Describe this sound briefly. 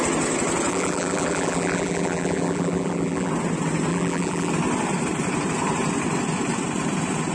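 Portable concrete mixer's small engine running steadily at an even speed.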